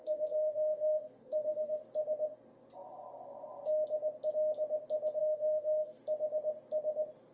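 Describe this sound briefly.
Morse code (CW) on an amateur radio transceiver on the 40 m band: one steady tone keyed on and off in dots and dashes, with light clicks from the Morse key.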